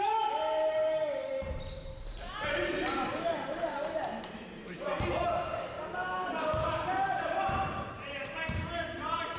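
Basketball being dribbled on a hardwood sports-hall court, the ball hitting the floor at irregular intervals, with players' and spectators' voices calling out, echoing in the large hall.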